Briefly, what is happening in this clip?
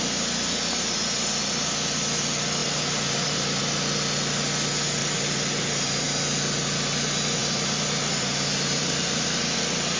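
Engine of a Wood-Mizer LT15 Wide portable band sawmill running.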